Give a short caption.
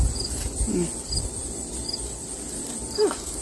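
Scattered light clicks and crinkles of thin aluminum fins being picked off the copper tubing of an air-conditioner coil by gloved hands, with bouts of low rumble. Steady, evenly pulsed insect chirping, like crickets, runs behind it.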